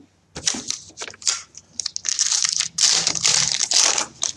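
A 2014 Topps Valor trading-card pack wrapper being torn open and handled. A run of rustles, loudest about two and a half to three and a half seconds in.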